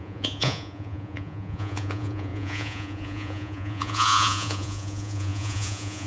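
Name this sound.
rice pouring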